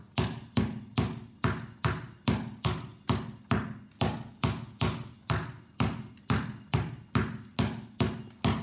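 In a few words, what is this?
basketball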